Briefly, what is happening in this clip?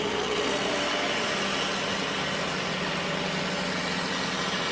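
Pulling tractor's engine running loud and steady, with small rises and falls in pitch.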